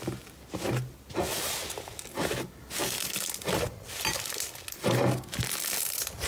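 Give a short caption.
Hands squeezing and pulling apart a large mass of thick yellow slime, giving a run of irregular sticky crackles and squelches.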